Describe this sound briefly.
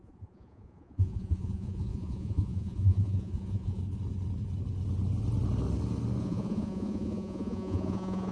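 Turbocharged LS V8 pickup engine running hard on a chassis dyno. After a fairly quiet opening.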